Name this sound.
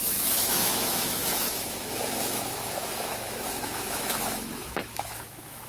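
water flow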